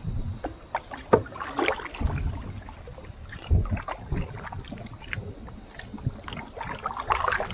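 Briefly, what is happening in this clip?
Canoe paddle strokes through duckweed-covered water: irregular splashes and drips, with a few low thumps.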